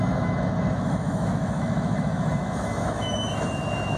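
Two GE ES44AC diesel-electric locomotives running as they move slowly, pushing a cut of cars, a steady low engine rumble. The engine note eases back about two-thirds of the way through.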